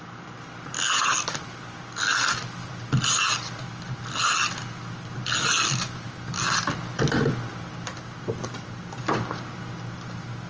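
Adhesive tape runner drawn across card stock in six short rasping strokes about a second apart. Two light knocks follow.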